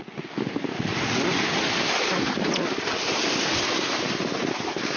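Plastic sled sliding fast over snow: a loud, steady rushing noise with scattered knocks and clicks, building up in the first second.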